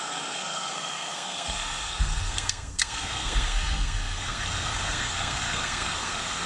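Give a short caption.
Handheld heat gun running steadily, its fan blowing hot air.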